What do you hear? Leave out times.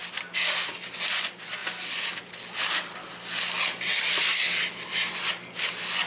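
Metal spoon stirring and scraping chocolate cookie crumbs in a bowl: irregular gritty scraping strokes as the crumbs are blended.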